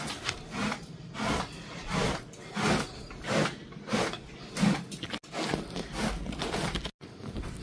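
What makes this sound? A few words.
knocking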